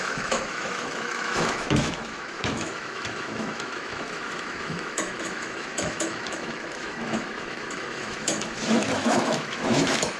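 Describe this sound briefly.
Irregular knocks, clatter and rattles of a steel drain-cleaning cable and drain machine being handled and set up on a tile floor, over a steady faint hiss.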